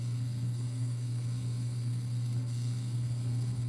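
Steady low electrical hum, mains hum on the recording, with a faint even hiss above it.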